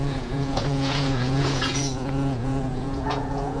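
A steady low buzz that holds one pitch, dipping briefly a little past halfway.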